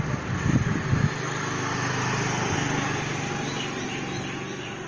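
Strong wind buffeting the microphone and rushing through trees ahead of a rainstorm, with heavy low blasts in the first second and a steady rush after, over a faint steady low hum.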